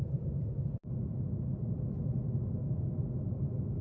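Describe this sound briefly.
Steady low rumble of a jet airliner's cabin in cruise flight, engine and airflow noise.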